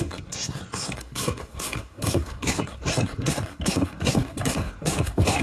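Ratchet wrench clicking in quick, uneven strokes as it winds the screw of a manual tyre bead breaker down against an ATV tyre.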